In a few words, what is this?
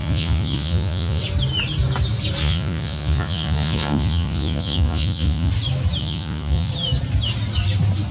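bird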